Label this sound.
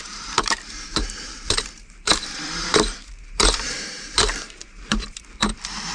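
impacts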